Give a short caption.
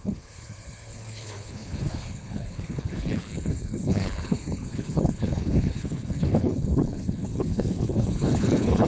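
Align T-Rex 450 electric RC helicopter flying 3D aerobatics: the whine of its rotor and motor bends in pitch as it manoeuvres.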